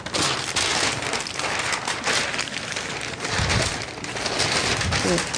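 Thick, silicone-coated parchment paper rustling and crinkling irregularly as a sheet is handled and folded in half.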